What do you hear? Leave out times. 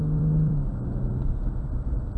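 BMW M240i's turbocharged 3.0-litre inline-six heard from inside the cabin over a steady road rumble, driving a slalom course.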